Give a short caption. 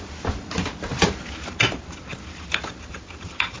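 Parts of a Riga-12 moped engine being handled and taken apart.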